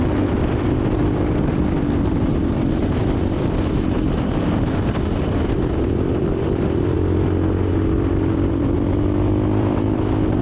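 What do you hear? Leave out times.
Motorcycle engine running under way at cruising speed, its pitch rising and falling gently with the throttle.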